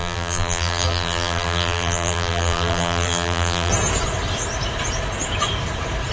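A flock of small songbirds chirping busily, many short high notes overlapping, over a low steady rumble.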